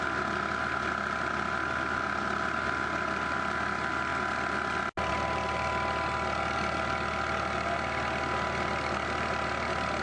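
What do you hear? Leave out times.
Massey Ferguson 240 tractor's three-cylinder diesel engine running steadily under load, driving a flour mill through its PTO shaft and a flat belt, with a steady high hum from the mill over the engine.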